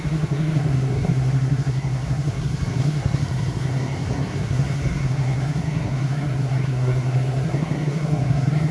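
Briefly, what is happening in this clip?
1979 Chevrolet Camaro Z28's V8 engine being started.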